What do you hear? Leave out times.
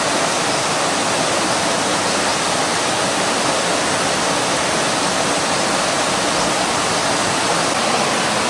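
Steady rushing of a stream flowing over rocks, an even hiss with no breaks.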